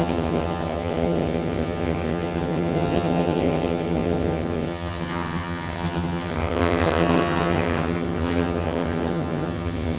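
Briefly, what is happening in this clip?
Wind buffeting the microphone over the wash of the sea, rising and falling in swells.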